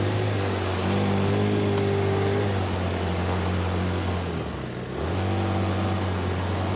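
150cc automatic ATV engine running under throttle on the trail, easing off briefly about four and a half seconds in and then picking up again.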